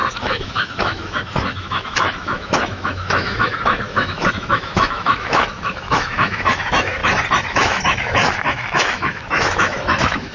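Running footsteps on a dirt trail, striking in a quick, even rhythm, with heavy panting breaths.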